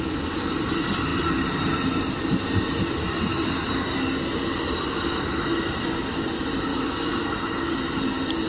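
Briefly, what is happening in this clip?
Amtrak Auto Train's Superliner bilevel passenger cars rolling past at speed: a steady rumble and hiss of wheels on rail.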